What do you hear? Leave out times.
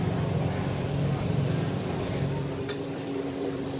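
High-pressure gas wok burner running with a steady roar and hum while noodles are stir-fried, the metal ladle clanking and scraping against the wok at irregular moments, with frying sizzle.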